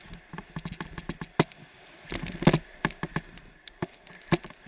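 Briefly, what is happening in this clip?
Downhill mountain bike rattling and clattering over a rough dirt trail, heard from a helmet camera: a constant run of sharp, irregular knocks and clicks as the bike hits bumps, over a steady rush of wind and tyre noise.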